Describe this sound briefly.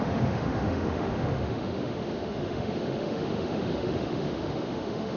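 Steady wash of beach surf with wind on the microphone.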